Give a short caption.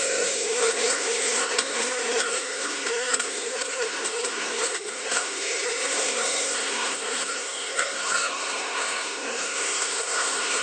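Small engine of a handheld power tool running continuously, its pitch wavering and dipping over and over as it takes load while cutting.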